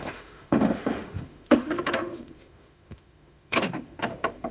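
Handling noise: a few separate plastic knocks and clicks in the first two seconds, then a quick cluster of clicks near the end.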